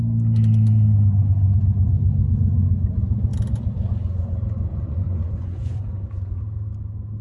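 Low rumble of a motor vehicle's engine, swelling to its loudest about one and a half seconds in and then slowly fading. Over it come a few short runs of clicks from a quarter-inch drive ratchet snugging down the crank position sensor's 8 mm bolt.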